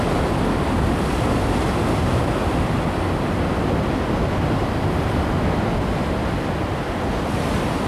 八瑤灣 Bayao bay, Manzhou Township - On the coast
On the coast, wind, Sound of the waves, birds sound
Zoom H2n MS+XY